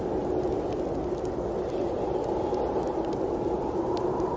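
Snowstorm wind ambience: a steady low rushing with no breaks, and a few faint ticks above it.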